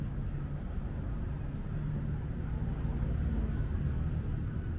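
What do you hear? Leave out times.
Steady road-traffic rumble, a continuous low drone of passing vehicles with no single event standing out.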